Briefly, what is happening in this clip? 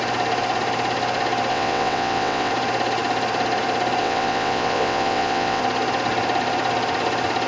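Film projector running: a steady mechanical whirr and clatter with a constant hum, unchanging throughout.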